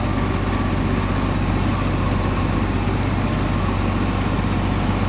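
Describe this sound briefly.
Large off-road truck's diesel engine idling steadily, a low even hum.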